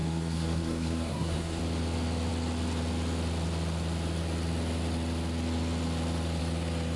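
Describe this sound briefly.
Cessna light aircraft's piston engine and propeller running steadily in flight, a low, even drone heard from inside the cabin.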